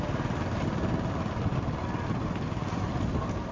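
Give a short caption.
Small motorbike running steadily under way on a rough dirt road, a continuous low engine and road rumble with wind on the microphone.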